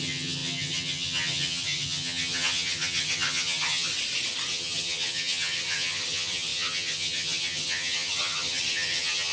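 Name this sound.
hands rubbing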